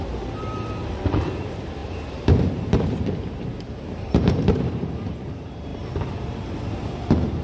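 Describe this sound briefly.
Fireworks display.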